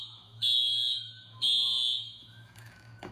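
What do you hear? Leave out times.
Fire alarm sounding the temporal-three evacuation pattern.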